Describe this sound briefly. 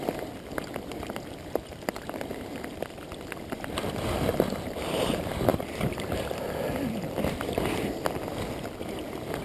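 Rain falling on a river and on a waterproof jacket: a steady patter with small scattered ticks and the rustle of the jacket's sleeves as the hands work.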